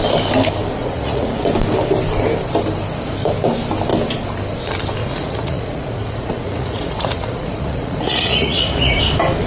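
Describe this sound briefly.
A steel ladle stirring a milk and agar mixture in a stainless steel pot, scraping and clinking against the metal with scattered sharp clinks.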